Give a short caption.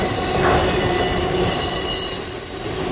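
The lead locomotive's horn, on a Norfolk Southern GE Dash 9-40CW, sounds as it passes close by: a long blast.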